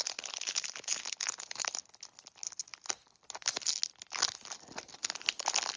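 Foil trading-card pack wrappers crinkling and crackling as they are handled and torn open by hand, with a couple of brief pauses.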